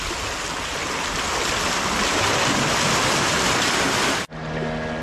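Sea waves surging and washing against the boulders of a rock sea wall, a steady rushing that swells a little toward the middle. It cuts off suddenly near the end, giving way to a quieter steady low hum.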